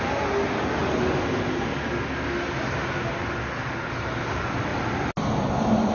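An intercity coach passes at speed on an expressway. The steady rush of its tyres and engine mixes with the traffic noise, and a faint tone falls slowly as it goes by. The sound drops out for an instant near the end.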